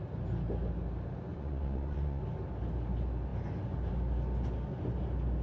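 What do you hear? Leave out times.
Vario LF low-floor tram running on rails, heard from the driver's cab.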